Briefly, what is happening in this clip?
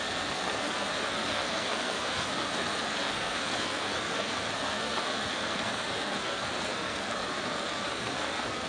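A small spring-runoff waterfall, its water cascading steadily over rocks into a brook with an even rushing splash.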